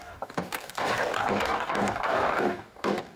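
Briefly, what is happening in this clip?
Many sharp wooden knocks and chops as bamboo is struck with a wooden piece and cut with a machete. A rooster crows a few times among them.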